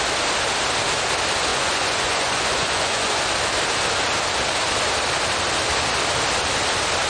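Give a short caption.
Steady, even rushing hiss, like rushing water or static, holding at one level with no change.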